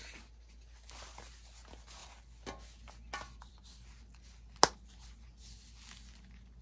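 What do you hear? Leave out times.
Packaging being handled.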